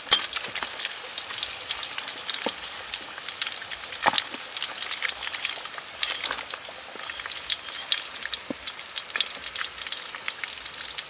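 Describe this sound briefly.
Battered shrimp deep-frying in hot oil with a wooden spatula stirring.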